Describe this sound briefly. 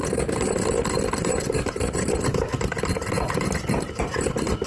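Eggs being beaten by hand in a bowl: a rapid, steady clatter of the utensil against the bowl.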